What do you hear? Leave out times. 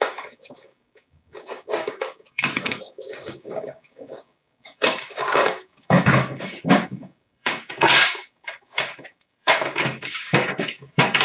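A sealed trading-card box being opened and the metal tins inside handled.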